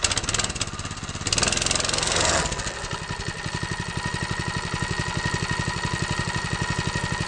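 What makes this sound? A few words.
engine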